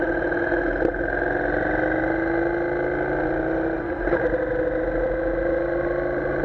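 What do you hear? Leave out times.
Royal Enfield Interceptor 650's 648 cc parallel-twin engine running under way at cruising revs.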